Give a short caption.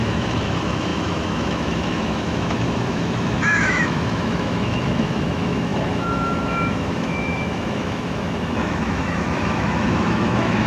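Steady engine and road noise of a car heard from inside the cabin, creeping along in traffic.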